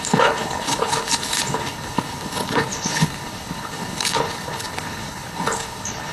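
Knife chopping an apple on a plastic cutting board: a series of irregular light knocks of the blade striking the board, the sharpest about two and a half seconds in.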